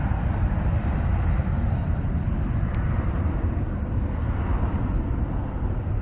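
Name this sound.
jet airliner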